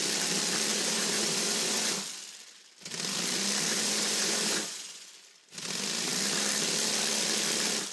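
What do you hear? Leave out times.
3D-printed four-cylinder inline compressed-air engine running free with no propeller, its rapid exhaust puffs speeding up from a slow chuff to a fast, high buzz as it gathers revs.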